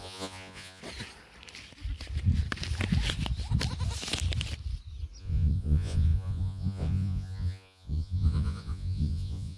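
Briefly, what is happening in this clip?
Goats bleating a few times, over the low rumble and rustle of a phone microphone being carried and handled.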